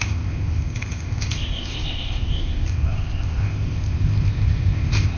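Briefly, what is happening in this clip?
Light clicks and crackles of raw shrimp shells being peeled and heads pulled off by hand over a metal bowl, over a steady low hum.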